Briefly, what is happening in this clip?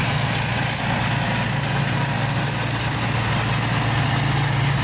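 Tracked rice combine harvester at work, cutting and threshing rice: its engine drones steadily under the clatter of the machinery.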